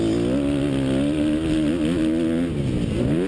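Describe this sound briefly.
Motocross bike engine heard from a helmet-mounted camera, revving up and down again and again as the rider accelerates, shifts and backs off around a dirt track.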